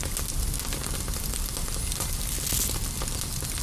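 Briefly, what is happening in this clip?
Irregular crackling: many small sharp clicks, like popping or sizzling, over a steady hiss.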